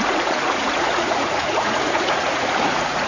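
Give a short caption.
Shallow river rushing over rocks, a steady splashing rush of water.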